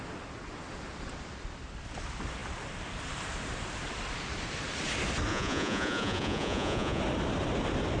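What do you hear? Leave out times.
Ocean surf breaking and washing up a sandy beach.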